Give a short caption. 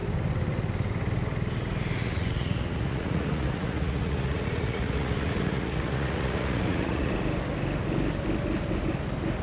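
Go-kart running at racing speed, heard from a camera mounted on the kart: a steady motor and drivetrain noise over a heavy low rumble, without breaks.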